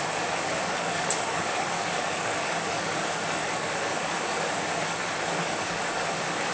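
Steady hiss of even noise, with one brief click about a second in.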